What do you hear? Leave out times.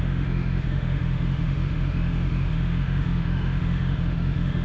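BMW S 1000 XR's inline-four engine running steadily at low speed.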